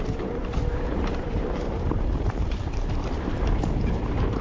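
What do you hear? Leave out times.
Electric-assist mountain bike ridden over rough ground: a steady motor whine under a low wind rumble, with rattling and ticking from the bike over the bumps.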